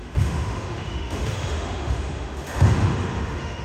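Badminton rally: rackets striking the shuttlecock and players' feet thudding on the court mat, echoing in the hall. The loudest hit comes about three seconds in.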